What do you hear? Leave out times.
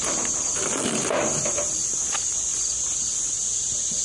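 Steady, high-pitched chorus of insects. A few soft taps and rubs come from a hand handling a whole watermelon.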